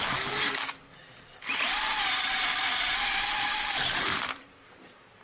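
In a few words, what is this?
cordless drill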